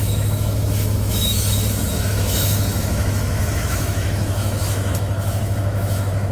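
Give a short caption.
Empty coal cars of a freight train rolling past on the rails: a steady loud rumble of steel wheels on track.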